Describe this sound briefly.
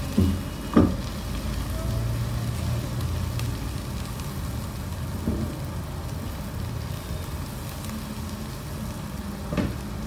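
Chopped onions sizzling in hot mustard oil in a non-stick frying pan, a steady hiss as they begin to brown.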